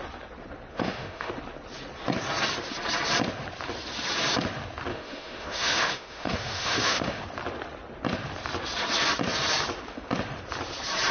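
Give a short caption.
Vulcan Pyrotechnics 30 mm quiet firework cake firing.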